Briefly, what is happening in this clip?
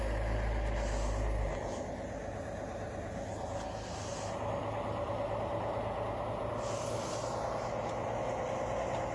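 Heavy trucks' engines running steadily.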